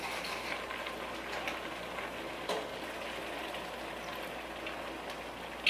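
Pot of chicken, shrimp and vegetables sizzling steadily on the stove while water-thinned marinara sauce is poured in from a glass jar, with a few light clicks. A brief louder burst comes near the end.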